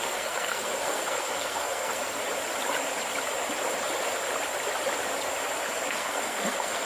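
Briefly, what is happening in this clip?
Steady rush of running water, like a small stream, with scattered small clicks through it.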